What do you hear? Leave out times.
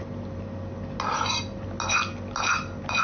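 Metal spoon scraping and clinking against a nonstick frying pan.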